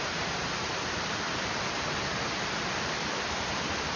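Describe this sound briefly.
Steady rush of water from a wide waterfall and the shallow river sheeting over bedrock, a full, bright hiss.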